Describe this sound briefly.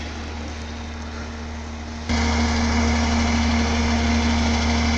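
A steady machine-like hum with a constant low drone and hiss.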